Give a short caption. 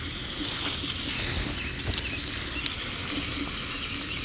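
Steady outdoor pond background, a low wash of water noise, with a few faint handling clicks as a bluegill is unhooked.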